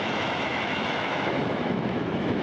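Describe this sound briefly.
Jet noise from a Boeing 737-800's two CFM56-7B turbofan engines on a low display pass.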